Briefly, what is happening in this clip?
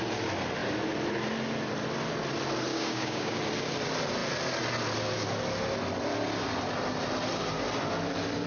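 Several dirt-track street stock race cars' engines running together, loud and continuous, their overlapping pitches rising and falling as the cars go around the track.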